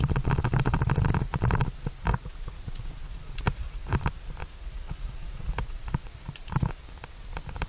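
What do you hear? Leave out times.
Via ferrata gear knocking and clicking as the climber moves on the rungs: steel carabiners and lanyards clinking against the rebar rungs and cable, with rubbing and handling noise on the body-mounted action camera.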